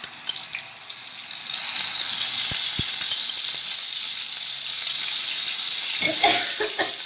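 Ginger-garlic paste sizzling in hot oil in a frying pan. The hiss swells about two seconds in and then holds steady.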